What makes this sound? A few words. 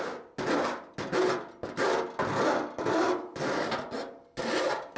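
metal file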